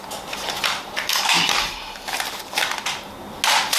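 An AR-15 rifle and nylon plate carrier being handled: scattered clicks and knocks of the rifle's metal and plastic parts, with rustling and scraping of the nylon gear and sling, loudest near the end.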